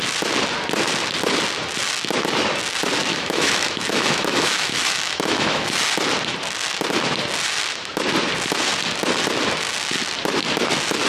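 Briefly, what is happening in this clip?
Professional fireworks display: a rapid, unbroken barrage of aerial shell bursts and bangs.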